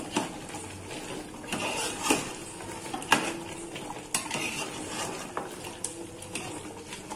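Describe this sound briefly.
Metal spoon stirring chicken in a metal pot, scraping along the sides and bottom with irregular sharp knocks against the rim, over a faint sizzle from the chicken cooking in the pot.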